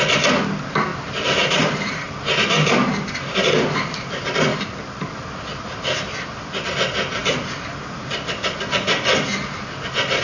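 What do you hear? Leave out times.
Sharp hand chisel paring a wooden block, a run of short crisp slicing strokes as thin shavings come off.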